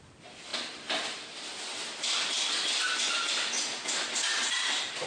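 Caulking gun being worked: from about one and a half seconds in, a run of quick, irregular clicks and scrapes as the trigger is squeezed and the rod advances, with a brief squeak.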